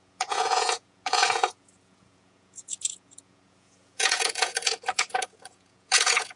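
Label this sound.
spatula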